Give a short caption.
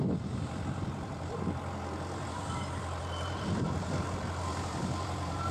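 Alan Keef four-wheel diesel-hydraulic narrow-gauge locomotive approaching, its steady diesel engine hum growing louder as it draws near.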